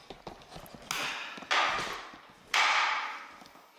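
Gym weight equipment clanking: three sharp metal hits, each ringing out briefly, as the leg press is set up.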